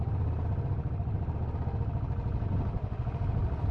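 A vehicle engine running steadily while travelling, a continuous low drone with road and wind noise over it.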